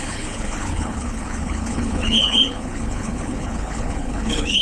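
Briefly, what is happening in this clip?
Steady rumble of a road vehicle running, with four short high-pitched chirps.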